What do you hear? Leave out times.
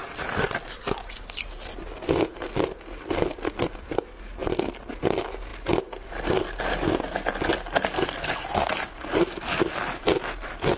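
Crushed ice being bitten and chewed close to the microphone.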